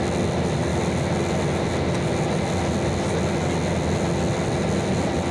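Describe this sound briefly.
Steady cabin noise of an Embraer 190 airliner in flight, seated over the wing: the hiss of rushing air and the even drone of its CF34 turbofan engines, climbing through cloud.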